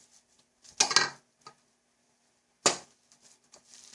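Metal potato masher knocking and scraping against a stainless steel bowl while mashing boiled potatoes: a few sharp knocks, the loudest about a second in and again about three seconds in, with lighter taps between.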